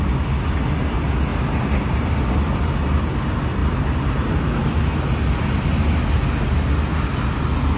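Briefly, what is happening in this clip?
Long freight train of loaded wagons rolling past, a steady heavy rumble of wheels on rail.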